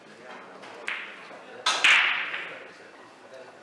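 Pool balls clacking together: a lighter click about a second in, then two loud, sharp clacks in quick succession about two seconds in, ringing briefly in the large hall. The balls on the near table do not move, so the clacks come from play on another table.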